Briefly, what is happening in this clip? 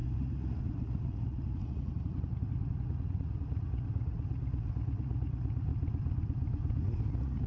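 Harley-Davidson Iron 883 Sportster's air-cooled V-twin running through Vance & Hines Shortshots exhaust while under way. Its pitch rises and falls several times as the throttle is opened and closed.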